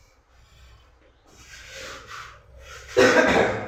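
A softer rustle about two seconds in, then a single loud cough near the end.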